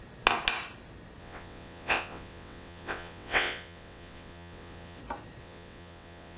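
Sharp clinks and knocks of kitchenware being handled, about eight in all, several in quick pairs, over a steady background hiss.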